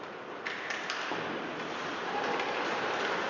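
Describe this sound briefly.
Ice hockey play on a rink: skates scraping the ice under a steady wash of arena noise.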